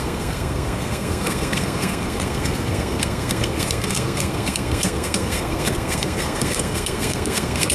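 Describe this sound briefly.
Scattered light metallic clicks and scrapes of a flathead screwdriver working in a small-engine carburetor body, unscrewing its brass jets.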